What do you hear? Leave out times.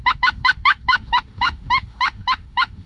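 Rapid runs of high, clipped goose honks, each a quick rise and fall in pitch.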